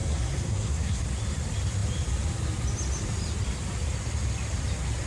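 Outdoor background ambience: a low, steady rumble with a few faint, high, short chirps about halfway through.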